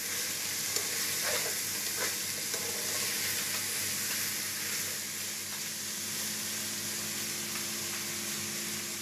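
Steady sizzle of chopped vegetables sautéing in a pot over a medium-high gas flame, with fish frying in a pan alongside, as a metal spoon stirs the vegetables with a few light scrapes in the first couple of seconds.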